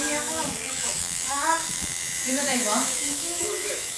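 Electric tattoo machine buzzing steadily as the needle works into the skin, with voices talking over it at times.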